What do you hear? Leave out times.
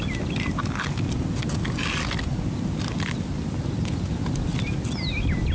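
Mesquite wood fire crackling with scattered sharp pops beneath a stone oven, over a low rumble.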